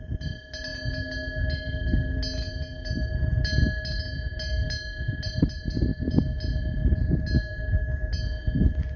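Bronze Korean temple wind bell (pungyeong) with a fish-shaped vane, swung by the wind so its clapper strikes again and again, each strike adding to a clear ring that lingers. A heavy low rumble of wind on the microphone runs underneath and is the loudest part.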